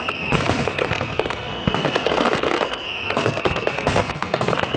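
Aerial fireworks going off in quick succession: a dense run of bangs and crackles, with a steady high whistle-like tone underneath.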